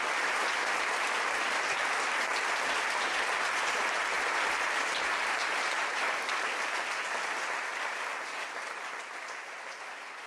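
Theatre audience applauding at a curtain call, a dense steady clapping that fades out over the second half.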